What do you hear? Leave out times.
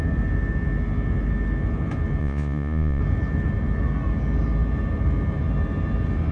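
Airbus A320 jet engines and airflow heard from inside the cabin under takeoff-climb thrust: a loud, steady rumble with a steady high whine on top.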